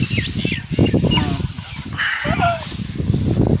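Birds chirping and calling in short, scattered calls over a low, uneven rumble.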